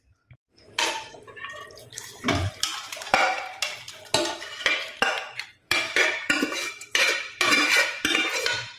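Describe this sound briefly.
Steel ladle clinking and scraping against metal pots as pressure-cooked mutton pieces and their cooking water are ladled into a pan of thick curry, with wet splashes.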